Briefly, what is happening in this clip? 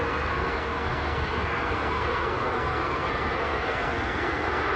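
Jet airliner engines running, a steady rush with a constant low hum and a held mid-pitched tone.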